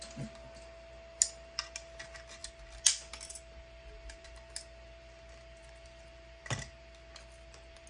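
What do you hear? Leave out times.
Irregular clicks and snaps of 3D-printed plastic goggle parts being handled and support pieces broken off, a few sharper cracks among lighter taps, over a steady hum.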